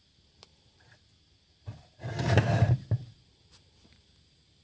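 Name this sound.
distributor cap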